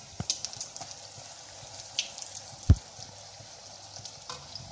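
Puri deep-frying in a wok of hot oil: a steady sizzle with scattered crackles and a few clicks as a metal spatula presses it. One sharp knock just before three seconds in is the loudest sound.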